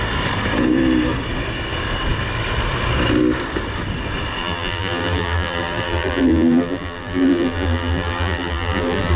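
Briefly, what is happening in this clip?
Dirt bike engine running under way.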